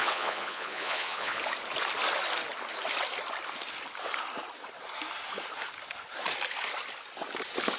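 Water sloshing and oars dipping as an inflatable boat is rowed, in strokes about a second apart. Near the end come a few sharp splashes as duck decoys are tossed onto the water.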